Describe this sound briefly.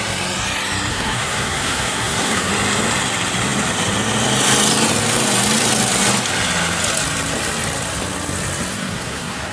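Off-road 4x4 engine revving as it climbs a sandy slope.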